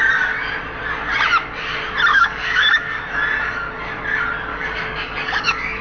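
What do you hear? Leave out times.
Budgerigars chattering and warbling without a break.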